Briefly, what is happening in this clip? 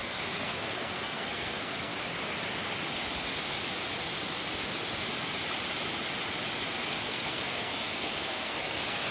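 Waterfall rushing.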